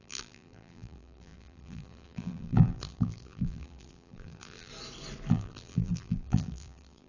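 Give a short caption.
Close-miked chewing and mouth sounds of people eating duck curry with rice-flour flatbread by hand: many short, wet clicks of lips and teeth.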